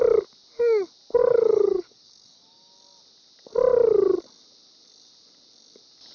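Crickets chirping steadily in a pulsing chorus, broken by five loud, whining calls that each fall in pitch, four in quick succession and a fifth after a pause of nearly two seconds.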